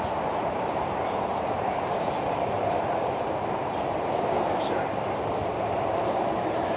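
Steady background hum with faint, brief high chirps scattered through it.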